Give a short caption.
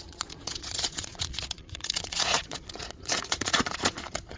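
Foil wrapper of a baseball card pack being torn open and crinkled by hand.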